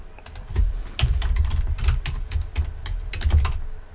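Typing on a computer keyboard: an irregular run of key clicks that starts about half a second in and stops just before the end.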